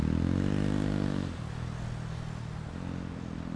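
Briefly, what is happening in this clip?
A motor vehicle's engine revving up with rising pitch.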